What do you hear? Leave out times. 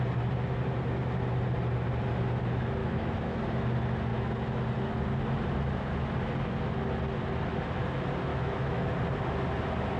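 The ferry MV Bute's machinery running while she lies berthed, a steady deep engine drone with a low hum.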